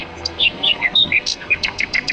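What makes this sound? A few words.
bird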